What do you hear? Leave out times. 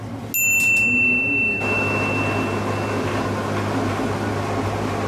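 Commercial kitchen background with a steady fan-like hum and two light clicks.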